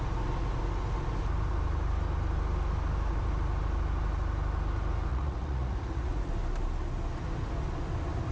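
Cessna 172B's Continental O-300 six-cylinder engine and propeller running steadily in flight on final approach: a low, even drone.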